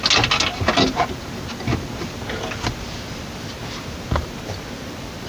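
Plastic wiring-harness connectors and cables handled behind a car stereo head unit while an antenna lead is plugged in: a quick cluster of small clicks and rustles about half a second to a second in, then only a few faint ticks.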